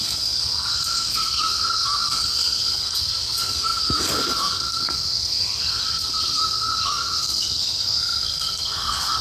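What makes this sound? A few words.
bird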